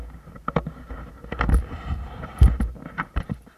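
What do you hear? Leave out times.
Handling noise on an action camera's microphone.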